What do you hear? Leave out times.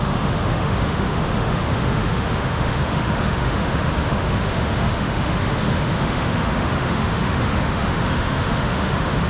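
Rushing whitewater river rapids: a loud, steady rush of water.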